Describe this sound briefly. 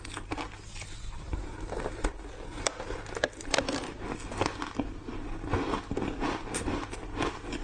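Close-up crunching and chewing of refrozen block ice coated thickly in matcha powder: a dense, irregular run of crisp crackling bites as the ice breaks between the teeth.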